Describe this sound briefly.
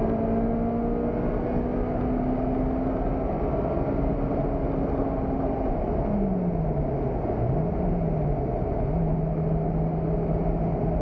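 Car engine heard from inside the cabin at speed, over steady tyre and road noise, its note rising and falling with the throttle.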